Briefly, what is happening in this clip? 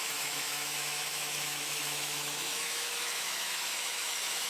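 Electric angle grinder running against the rusted steel wheel-arch of a 2007 Chevy Silverado's fender, grinding off rust.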